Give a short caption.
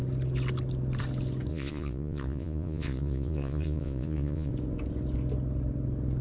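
A steady low engine drone that holds one pitch throughout, with scattered light clicks and taps over it.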